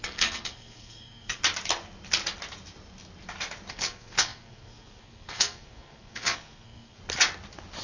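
A hen pecking at the ground in wood shavings: irregular sharp taps and rustles, about ten in all, some coming in quick runs of two or three.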